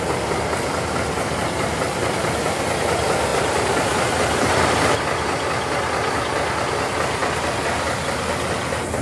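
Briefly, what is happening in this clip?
Scania 470 truck's diesel engine idling steadily.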